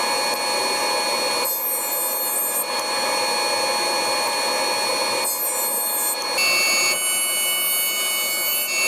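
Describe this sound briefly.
Woodworking machines running steadily: a Powermatic jointer's motor and cutterhead.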